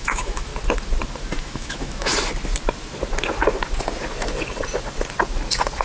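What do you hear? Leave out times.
Close-miked mouth sounds of someone eating soft mousse cake from a spoon: wet chewing and lip smacks in many small, irregular clicks, with no pauses longer than a moment.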